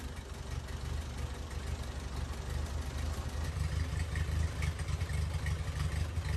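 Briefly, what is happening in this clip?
Ford N-series tractor's four-cylinder engine idling steadily, run to check the mixture after the carburetor was cleaned and refitted.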